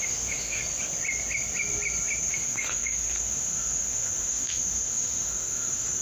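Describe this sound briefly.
Insects trilling in one steady, high-pitched note.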